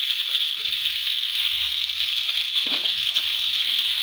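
Pieces of pointed gourd (potol) sizzling in hot oil in a steel kadai, a steady hiss as they are stirred and tossed.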